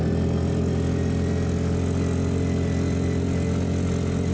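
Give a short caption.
ATV (quad bike) engine running under throttle, heard from on board the machine.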